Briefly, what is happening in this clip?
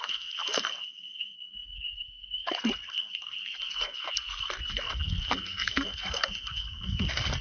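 A small hooked brook trout splashing repeatedly at the water's surface as it is played on a fly line. Behind it runs a steady high-pitched animal chorus.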